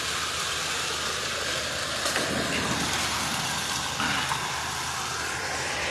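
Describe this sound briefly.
Steady rush of fast-flowing floodwater running down a city street, over a steady low hum.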